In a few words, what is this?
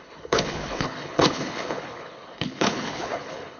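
fireworks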